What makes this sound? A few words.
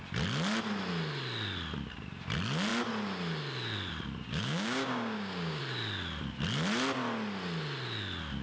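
car exhaust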